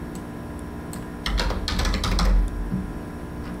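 Computer keyboard keys being typed, faint: scattered keystrokes with a quick run of them in the middle.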